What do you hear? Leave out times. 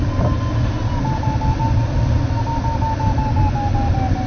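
Steady rush of airflow in the cockpit of an LS7-WL sailplane in flight, with the variometer's audio tone gliding up and down in pitch.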